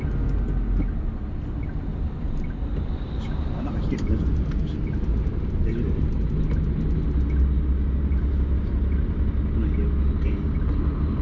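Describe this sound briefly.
Hino tractor unit's diesel engine and road noise heard inside the cab while driving, a steady low rumble, hauling a container trailer.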